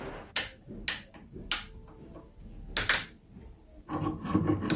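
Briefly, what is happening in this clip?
Several sharp clicks and knocks from a homemade wooden table saw fence and its bar clamp being worked.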